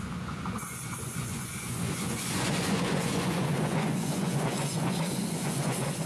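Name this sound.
passenger train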